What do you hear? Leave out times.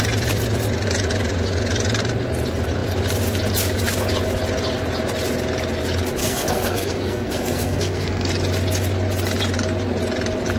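A steady low mechanical hum, unchanging throughout, with scattered faint clicks and taps.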